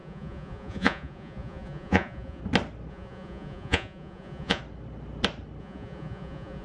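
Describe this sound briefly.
Chef's knife chopping bell peppers and onion on a plastic cutting board.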